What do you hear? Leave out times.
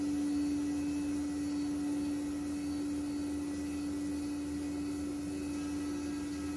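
Tormach 1100MX CNC mill cutting a steel block with a 1/4-inch four-flute end mill under flood coolant: a loud, steady, unchanging whine over a constant hiss.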